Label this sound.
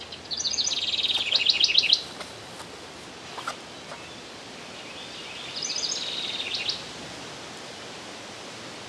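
bird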